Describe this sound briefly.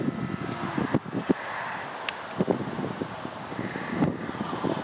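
Radio-controlled aerobatic plane (a 70-inch 3DHS Slick) flying at a distance, its motor a faint steady drone. Uneven gusts of wind buffet the microphone.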